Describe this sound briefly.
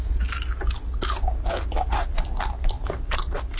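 Close-miked crunching and chewing of a crispy, sesame-coated fried snack: a dense, irregular run of sharp crackles and bites throughout.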